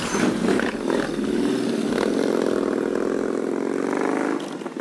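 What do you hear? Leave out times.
Custom Yamaha Bolt XV950 cafe racer's air-cooled V-twin running on an SC-Project exhaust.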